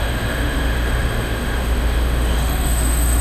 Dingxi Station, New taipei City - MRT platform
MRT platform, Waiting for the train, Sony PCM D50 + Soundman OKM II